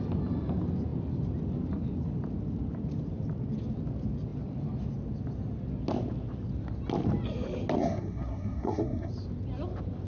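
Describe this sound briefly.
A low background murmur of voices.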